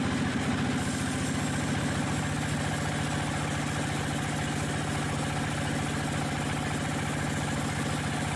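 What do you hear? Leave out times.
Sawmill machinery running steadily: a constant motor hum with an even mechanical noise over it, without breaks or changes in load.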